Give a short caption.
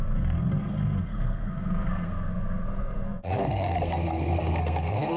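Polaris RZR 800 four-seat side-by-side's twin-cylinder engine running while driving off-road, its pitch rising and falling as the throttle changes, heard from inside the open cab.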